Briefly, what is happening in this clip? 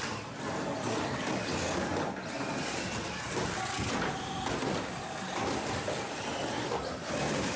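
Radio-controlled derby cars driving and ramming each other on a plywood floor: small motors whining in short rising spurts, wheels scrabbling, and repeated knocks of the plastic bodies hitting one another.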